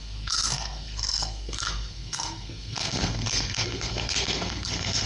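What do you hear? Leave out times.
A mouthful of crunchy rolled corn chips (a Takis imitation) being bitten and chewed close up: a few sharp cracks.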